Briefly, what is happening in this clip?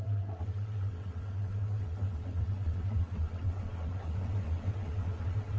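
Siemens iQ700 WM16XGH1GB front-loading washing machine in its final spin, the drum turning steadily with a low, even hum.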